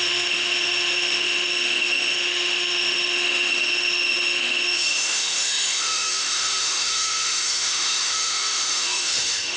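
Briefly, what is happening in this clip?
Table saw running with a steady whine while boards are ripped lengthwise.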